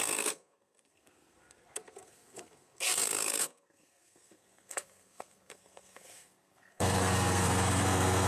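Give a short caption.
Cordless impact driver whirring and hammering in about eight short bursts as it drives the bolts of a mower's gearbox cover.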